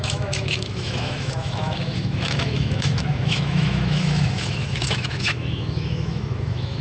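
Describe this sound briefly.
A rooster crowing.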